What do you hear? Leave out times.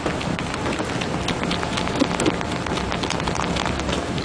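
Russian Blue cat suckling on another cat's belly.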